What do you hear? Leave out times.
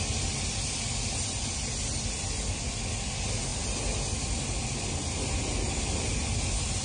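Compressed-air paint spray gun hissing steadily as it lays blue base coat on a car's door and quarter panel, over the steady low rumble of the spray booth's ventilation.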